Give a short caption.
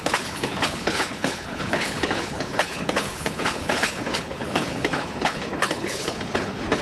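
Freight train cars (covered hoppers and flatcars) rolling past, steel wheels clicking over the rail joints in a steady stream of sharp clacks over a continuous rumble.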